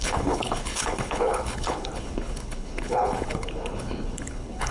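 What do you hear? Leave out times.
Close-up eating sounds: chewing and lip smacking on sushi, with a few sharp clicks and taps from wooden chopsticks working in a plastic bowl and a foam takeout tray.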